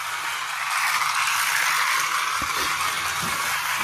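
Battery-powered toy race car running along a flexible plastic track, its small electric motor whirring steadily.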